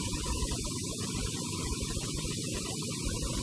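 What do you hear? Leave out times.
Steady low electrical hum with hiss from the microphone and sound system.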